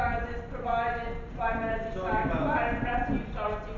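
Speech only: a person speaking continuously over a public-address microphone, with a low rumble underneath.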